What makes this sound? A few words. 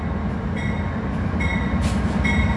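train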